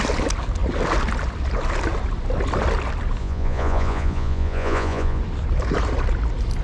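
Legs wading through knee-deep creek water: a splashing swish about once a second with each step, over a steady low rumble.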